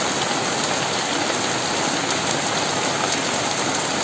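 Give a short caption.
Steady rain falling onto a plastic sheet, wood and puddled muddy ground.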